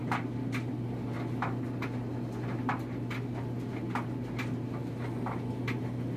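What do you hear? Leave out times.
Electric clothes dryer running.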